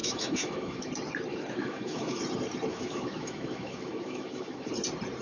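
Cinnamon sugar sprinkled by hand onto hot fried puff-pastry pies on a wire cooling rack: a faint patter with a few light ticks near the start and again near the end.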